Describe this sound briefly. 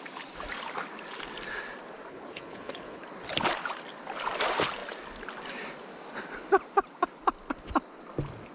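A hooked golden dorado thrashing in shallow muddy water at the bank as it is landed: splashing and sloshing.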